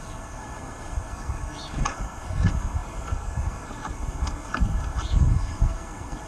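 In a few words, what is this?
wind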